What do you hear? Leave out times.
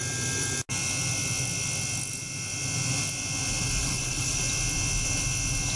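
Small ultrasonic bath and its water-circulation pump running.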